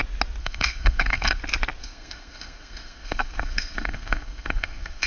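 Airsoft gunfire: rapid, irregular sharp cracks and clicks in clusters, easing off briefly midway, over a steady low rumble.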